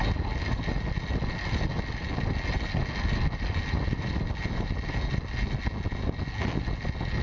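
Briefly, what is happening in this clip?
Wind buffeting the microphone of a camera on a track bike riding at about 30 mph, mixed with the rolling noise of the tyres on the wooden velodrome boards. A steady high whine runs under the rumble.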